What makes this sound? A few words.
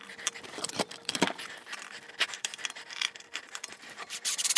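cordless drill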